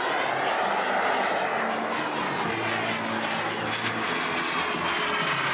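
Twin kerosene turbines of a large-scale RC F/A-18 Hornet model jet running in flight: a loud, steady turbine rush whose tone sweeps as the jet moves past.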